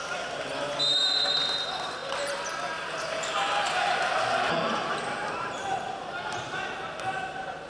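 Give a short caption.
Indoor basketball game.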